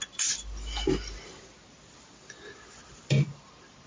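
One quick spritz from a perfume bottle's long-necked atomizer pump, a short hiss about half a second in. A fainter short sound follows a moment later, and a brief knock comes near the end.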